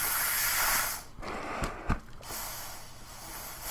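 A bag-valve-mask resuscitator being squeezed by hand, pushing rushes of air out through the pocket mask with a hissing whoosh, about three in a row, with a few faint valve clicks.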